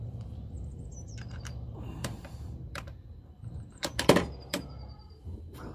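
Click-type torque wrench tightening engine-cover bolts, with scattered sharp metallic clicks and the loudest cluster about four seconds in, as the wrench clicks over at its set torque. Birds chirp briefly in the background twice.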